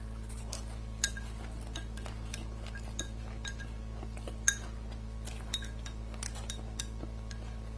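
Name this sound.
chopsticks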